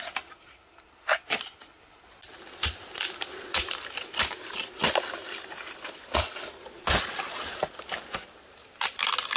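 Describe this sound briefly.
Tough papery husk sheaths being ripped and stripped off fresh bamboo shoots by hand.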